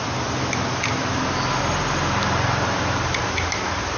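A few light clicks from a spinning reel's bail arm and line roller being handled, one about a second in and three close together near the end, over a low steady hum.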